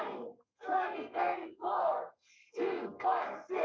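Several voices chanting a cheer together, shouted syllables in short bursts with two brief pauses.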